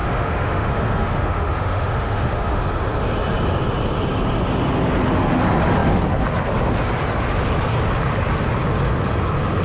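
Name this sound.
wind noise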